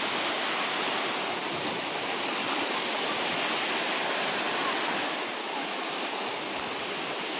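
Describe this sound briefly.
Small lake waves breaking and washing up on a sandy shore.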